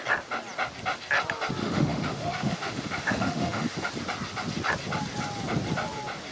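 Leashed hunting dogs panting in quick breaths, with a few short high whining calls.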